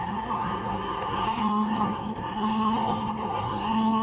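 A small electric kitchen appliance running steadily, giving a constant motor hum with a higher whine above it.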